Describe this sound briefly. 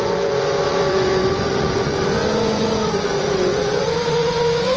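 FPV racing quadcopter's brushless motors whining, the pitch rising and falling with the throttle.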